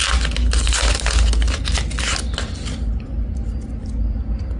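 Trading-card booster pack packaging torn and crinkled while the cards are handled. A quick run of sharp crackling rustles in the first three seconds gives way to faint handling noise.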